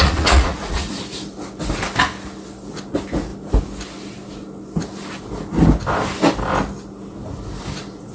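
Scattered short knocks, thumps and rustles of objects being handled and moved around, the strongest about five and a half seconds in.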